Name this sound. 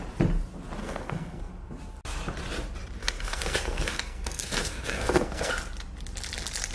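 bag rustling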